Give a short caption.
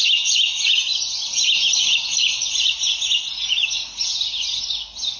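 Recorded call of house sparrows played back for a guessing game: continuous, dense chirping.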